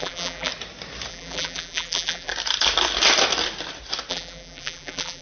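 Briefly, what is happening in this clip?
Baseball-card pack wrappers being torn open and crinkled by hand, an irregular run of crackly rustles with a few short pauses.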